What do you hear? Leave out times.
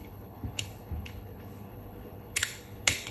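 Plastic parts of a Braun Series 5 electric shaver's housing and head clicking and snapping as they are pressed and fitted together: a dozen or so sharp, separate clicks at irregular intervals.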